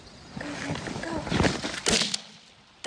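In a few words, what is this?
shotgun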